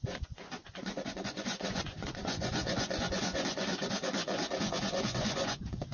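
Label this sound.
saw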